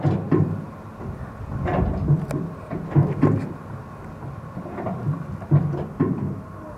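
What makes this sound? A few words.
train car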